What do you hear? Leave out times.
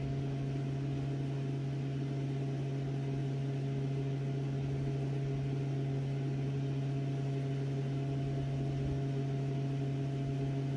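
Steady machine hum: a strong low drone with a few fainter higher tones held above it, unchanging throughout.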